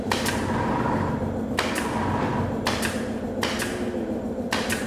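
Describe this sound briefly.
Pneumatic nail gun firing into wooden boards.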